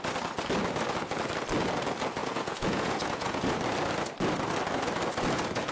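Italian ground firework battery (batteria) of firecrackers strung along wires, going off in a long, dense, unbroken chain of rapid cracks and bangs.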